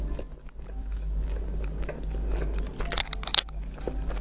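Close-miked chewing and biting of a bite of cake, wet mouth clicks over a low steady hum, with a cluster of crisp crunches about three seconds in.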